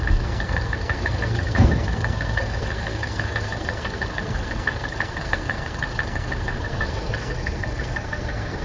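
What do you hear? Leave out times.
A vehicle engine idling steadily with a low rumble and a steady high-pitched whine.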